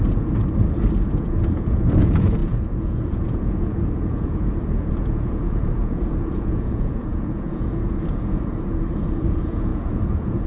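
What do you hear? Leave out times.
Car driving on city streets: a steady low rumble of engine and tyre road noise.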